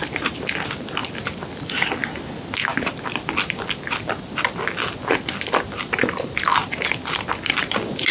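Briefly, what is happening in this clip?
Close-up crunching and chewing of a honey apple croffle, a croissant dough pressed crisp in a waffle iron.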